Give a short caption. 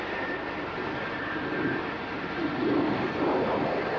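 Jet engines of a Northrop B-2 bomber, its General Electric F118 turbofans, running on the ground.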